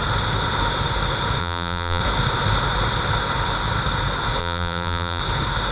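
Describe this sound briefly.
Motorcycle riding at road speed, heard from a helmet-mounted camera.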